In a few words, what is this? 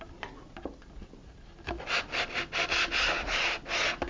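sanding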